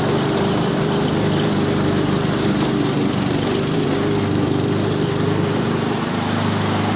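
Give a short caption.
Walk-behind gas lawn mower running steadily while cutting grass, its small engine holding an even note.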